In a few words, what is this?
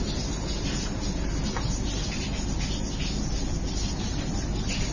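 hiss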